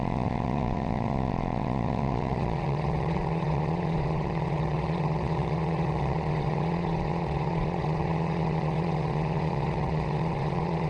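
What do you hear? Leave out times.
Inboard engine of a 1976 ski boat running steadily under way.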